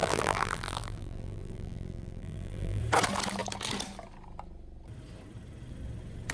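Car tyre rolling over and crushing brittle items: two bouts of crunching and crackling, one at the start and one about two and a half seconds in, over the car's low engine hum. A few sharp cracks near the end.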